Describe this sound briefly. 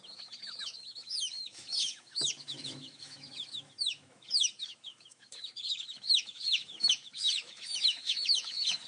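A brood of young chicks peeping continuously, many short high chirps overlapping with no pause.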